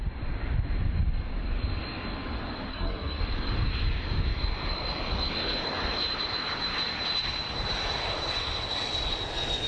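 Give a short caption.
Large airplane's engines running loud, a heavy low rumble under a rushing noise and a high whine.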